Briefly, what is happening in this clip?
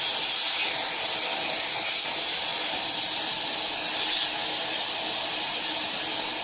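Central vacuum hose and wand sucking air with a steady rushing hiss while a cat's fur is pressed against the open nozzle.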